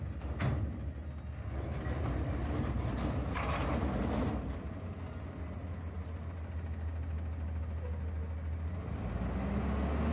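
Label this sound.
garbage truck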